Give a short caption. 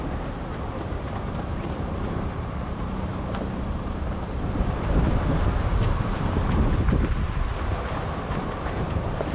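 Heavy-haul truck and trailer rolling slowly over gravel: a continuous low rumble with scattered rattles and clicks from the trailer, and wind buffeting the microphone.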